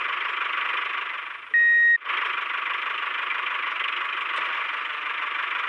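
A DIY mini tractor running with a steady engine-like drone. It cuts out about one and a half seconds in for a single loud high beep lasting about half a second, then carries on.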